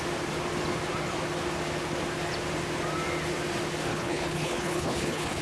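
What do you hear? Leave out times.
Paddle boat's engine running steadily, an even low hum with a rushing wash of noise beneath it.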